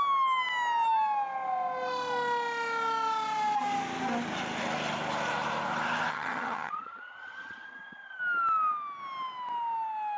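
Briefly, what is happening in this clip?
Fire truck sirens.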